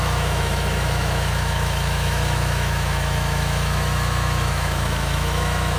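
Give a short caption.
Vermeer stump grinder's engine running steadily at working speed, its pitch wavering slightly.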